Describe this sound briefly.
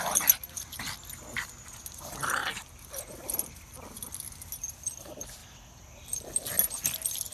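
Two small dogs tussling in play-fight, giving short irregular bursts of dog vocalizing over scuffling and rustling.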